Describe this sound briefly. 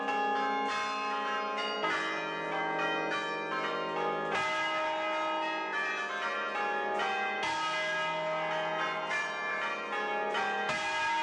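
A ring of eight Ecat-cast church bells in E-flat major, swung on their wheels and rung together in the Roman style (suonata alla romana). The strikes overlap in a dense, continuous peal that starts suddenly.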